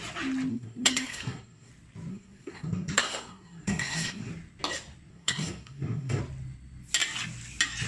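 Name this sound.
wok stirring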